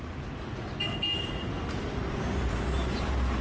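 Street traffic going past: a car horn gives two short toots about a second in. Near the end the low engine rumble of a bus grows loud as it passes close by.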